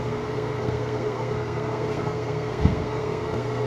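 Steady hum of a ventilation fan in a small tiled room, with a fixed low drone and a higher steady tone. Two short, dull knocks come about three seconds in and again near the end.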